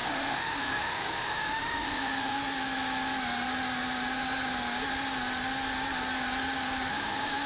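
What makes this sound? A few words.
drone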